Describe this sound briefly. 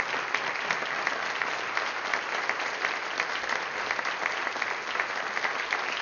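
Audience applauding steadily: dense, even clapping from a roomful of people.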